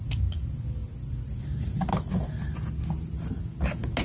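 Handling of a clear plastic grommet organizer case: faint clicks and rustles, then one sharp click about four seconds in as the lid is pressed shut, over a low steady background hum.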